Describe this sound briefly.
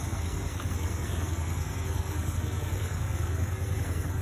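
Steady low rumble of slow road traffic, a queue of cars idling and creeping along.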